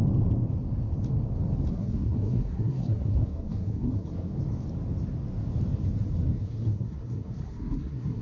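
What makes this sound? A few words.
thunder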